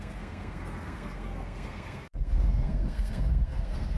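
Outdoor wind noise on the microphone: a steady hiss with a low rumble. It cuts off abruptly about two seconds in, then comes back as louder, gusty buffeting.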